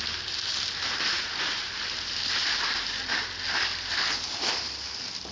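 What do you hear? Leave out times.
Plastic sheeting crackling and rustling as workers cut and pull it off a truck's load, with loose black bulk cargo sliding and spilling from the truck.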